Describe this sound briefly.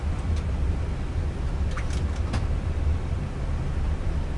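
Steady low rumble inside an Airbus A320 cockpit as the airliner taxis on a wet runway, with a few short ticks scattered through it.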